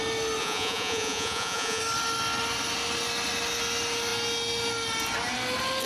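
A steady machine drone: one unbroken hum under a constant hiss, shifting slightly in pitch about five seconds in.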